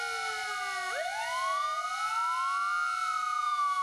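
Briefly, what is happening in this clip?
Several fire brigade sirens wailing together.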